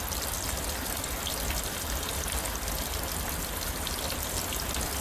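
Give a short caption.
Thin streams of water trickling down a mossy rock face and splashing onto wet leaves: a steady hiss of running water dotted with many small drips.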